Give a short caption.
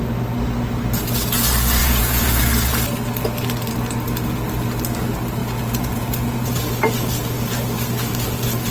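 Kitchen prep sounds: scattered knocks and scrapes as zucchini and carrot are julienned and mixed with egg in a bowl.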